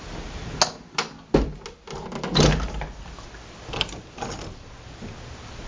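Closet door being handled and pushed shut: a run of sharp clicks and knocks from the door and its latch, spread over a few seconds.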